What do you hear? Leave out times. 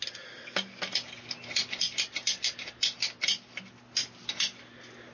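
Ratcheting PVC pipe cutter clicking as its handles are worked to bite through 3/4-inch schedule 40 PVC pipe.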